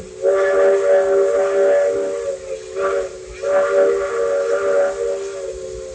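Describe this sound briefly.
Steam locomotive's chime whistle sounding a chord of several notes in two long blasts, a short one and a long one, the long-long-short-long signal for a grade crossing.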